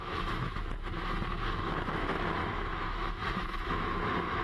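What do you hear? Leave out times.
Snowboard sliding and carving over packed snow: a steady scraping hiss from the board with wind rushing over the microphone, and now and then a short knock as the board hits bumps.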